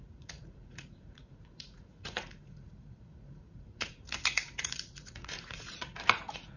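Light scratchy clicks and crinkles of cut adhesive vinyl being weeded by hand, tiny cut-out loops picked off the backing sheet, with a denser run of crackling about three and a half seconds in.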